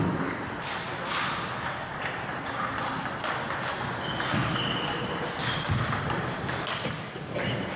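A table tennis rally: the ball clicking off the paddles and the table again and again. A heavy low thump comes just at the start, the loudest sound here, and softer thuds follow about four and a half and five and a half seconds in.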